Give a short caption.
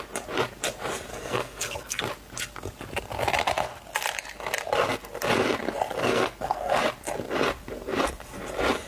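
A person biting and chewing a block of frozen ice with a powdery top, close to the microphone: an unbroken run of sharp, irregular crunches and crackles as the ice breaks between the teeth.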